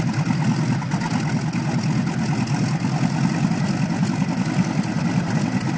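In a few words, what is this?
aircraft engine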